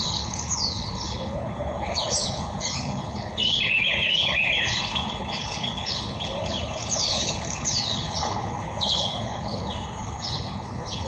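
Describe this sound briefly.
Many small birds chirping at once, a stream of quick falling notes overlapping throughout.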